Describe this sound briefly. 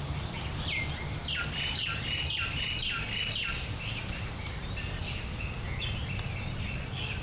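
Several wild birds calling and chirping.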